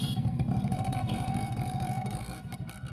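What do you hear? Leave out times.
Motorcycle engines running as the bikes pull away on a gravel road, the pitch rising and falling with the throttle.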